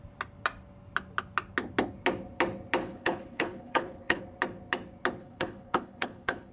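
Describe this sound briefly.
Hammer blows on a steel punch held against the pinion pin inside an MGB Salisbury differential carrier. A few scattered taps come first.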